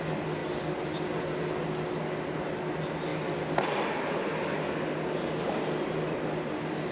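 Steady hum and noise of a large sports hall, with a single sharp knock about three and a half seconds in.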